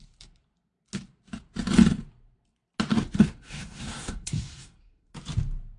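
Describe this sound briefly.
Sealed cardboard box being opened by hand: scrapes and knocks as the box is shifted and turned on the table, and its sealing tape being slit and torn, in irregular short bursts with brief pauses.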